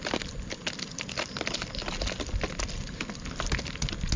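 Irregular light clicks and crackles, a crinkling rustle, with one sharper click about four seconds in.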